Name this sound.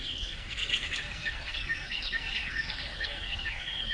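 birds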